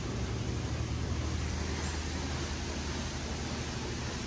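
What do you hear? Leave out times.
Coleman Hanna Water Wizard touch-free car wash gantry spraying high-pressure water over a car.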